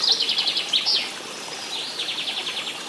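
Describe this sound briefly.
Nature ambience of a flowing stream with birds singing over it.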